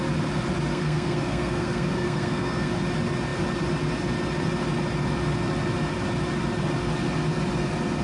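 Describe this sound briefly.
Plastics-processing machinery running with a steady mechanical drone and hum.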